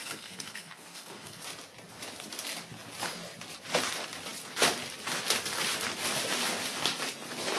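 Whippet puppies scrambling over newspaper: crinkling, rustling paper and small scratchy clicks, busier and louder from about halfway through.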